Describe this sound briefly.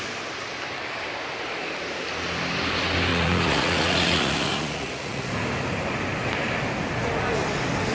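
Street traffic: vehicles driving past, with a steady background of engine and tyre noise.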